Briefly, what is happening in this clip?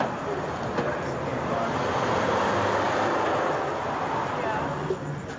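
City street ambience: steady traffic noise with indistinct voices underneath.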